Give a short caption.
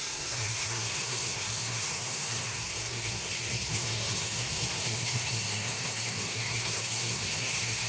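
Bathtub faucet turned on.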